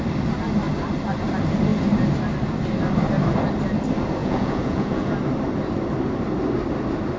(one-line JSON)
{"title": "Rapallo, Genua, Italien - Zugfahrt nach Sestri Levante", "date": "2014-04-02 11:27:00", "description": "Zugfahrt von Camogli nach Sestri Levante. Lebhafte Diskussionen der Zugreisenden. Tunnelgeräusche und Durchsage 'nächster Halt: Rapallo' (natürlich auf italienisch...)", "latitude": "44.35", "longitude": "9.23", "altitude": "8", "timezone": "Europe/Rome"}